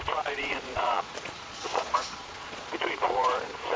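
A man's recorded voice message coming through a Uniden DECT 6.0 cordless handset's speakerphone. The speech is thin and lacks bass.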